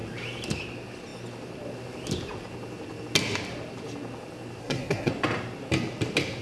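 Squeegee scraping across a silkscreen's mesh on a print stroke, then a sharp knock about three seconds in and a quick run of clicks and knocks as the screen frame is lifted and handled, over a steady low hum.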